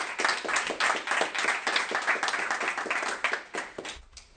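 Audience clapping, a dense patter of hand claps that thins and dies away about four seconds in.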